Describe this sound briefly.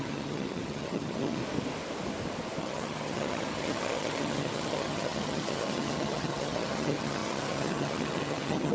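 Baltic Sea surf breaking and washing up a sandy beach in a steady, surging roar, with wind buffeting the microphone.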